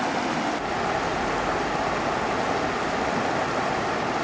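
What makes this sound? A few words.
river rapids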